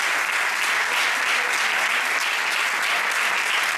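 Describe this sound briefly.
Audience applauding: dense, steady clapping of many hands that holds without a break.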